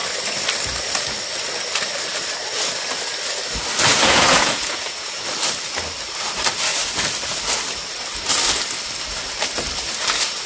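Dry leaf thatch rustling and crackling as bundles of leaves are handled and laid on a thatched roof, with one louder rustle about four and a half seconds in and a few shorter ones near the end.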